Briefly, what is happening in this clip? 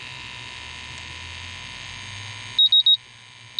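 MultiRAE multi-gas detector sounding its alarm as it is held over gasoline vapors.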